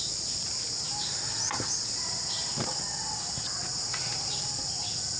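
Steady high-pitched insect drone, with one sharp click about one and a half seconds in and a fainter click about a second later from crimping pliers working on a speargun's shooting line.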